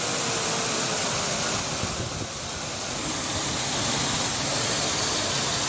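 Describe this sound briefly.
A 1998 Ford Explorer's 4.0 L SOHC V6 is started.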